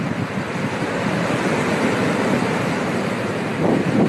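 Sea surf breaking and washing up a beach: a steady rushing hiss that builds slightly over the first couple of seconds, then holds.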